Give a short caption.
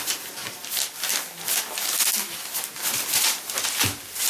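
Three-and-a-half-week-old Dalmatian puppies playing: a busy, irregular run of short scuffles, clicks and crinkles as they scramble over the blanket and newspaper, mixed with soft puppy grunts and squeaks.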